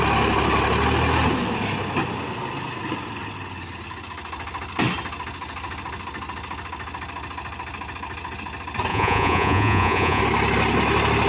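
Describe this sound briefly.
Sonalika DI 42 RX tractor's diesel engine revving hard in three long pushes, idling between them, as the tractor strains to drag its loaded trolley out of a rut it is stuck in. A few sharp clicks sound during the idle stretches.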